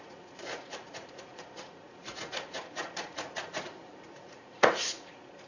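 Kitchen knife chopping onion on a plastic cutting mat: quick runs of sharp knife strokes, about seven a second, with a pause between runs and one louder knock about four and a half seconds in.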